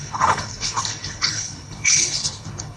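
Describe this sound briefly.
Macaque calls.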